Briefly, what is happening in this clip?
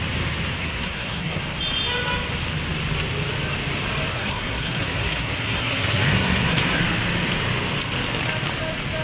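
Street noise in light rain: a steady hiss of rain on the wet pavement.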